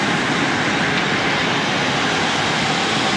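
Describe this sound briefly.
British Rail Class 08 diesel shunter, with its English Electric six-cylinder engine, running steadily as it moves slowly past hauling wagons, their wheels rolling on the rails.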